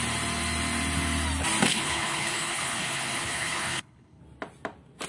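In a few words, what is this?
power screwdriver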